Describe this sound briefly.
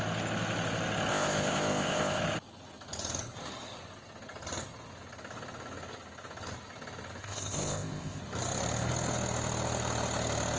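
Mahindra 265 DI tractor's diesel engine running hard as it tries to pull a loaded trolley out of mud.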